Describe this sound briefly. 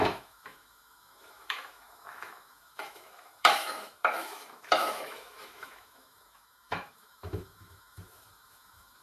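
Kitchen knife chopping green beans on a wooden chopping board.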